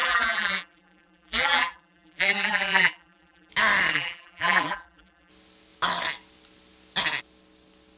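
A woman retching and gagging in about seven short vocal heaves, the first and longest lasting about a second, the rest shorter and spaced about a second apart. A faint steady hum runs beneath.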